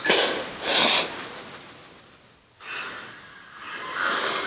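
A person's breath through a phone voice-changer app: two sharp breathy bursts about a second apart near the start, then a softer hissing breath that builds toward the end.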